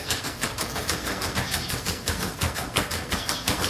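A front-door knob being jiggled and rattled by hand: a quick run of metallic clicks, several a second.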